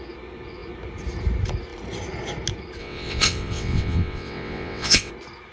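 Zero Tolerance 0393 folding knife handled in the hand, with small clicks and fiddling, then two sharp metallic clicks about a second and a half apart as the blade is snapped shut and flipped open again.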